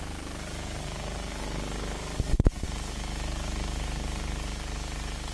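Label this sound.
film soundtrack noise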